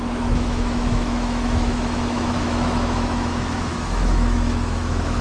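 2023 Goodman 3.5-ton central air conditioner condensing unit running steadily: the condenser fan's airflow with a constant hum from the compressor. It is cooling normally, the suction line cold.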